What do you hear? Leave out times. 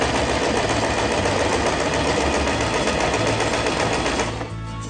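Janome TR1018 sewing machine stitching at a short stitch length.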